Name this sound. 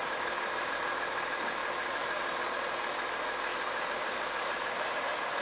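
truck engine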